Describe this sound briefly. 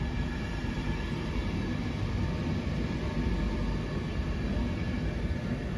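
LNER InterCity 225 electric train (Class 91 locomotive with Mark 4 coaches) arriving at the platform, its electric hum of several steady tones growing gradually louder.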